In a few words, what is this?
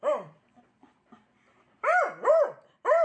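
dog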